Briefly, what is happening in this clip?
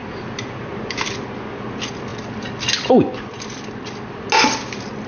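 Metal tongs clinking against a stainless steel bowl and a plate as fried chicken wings are lifted out. There are several scattered clinks.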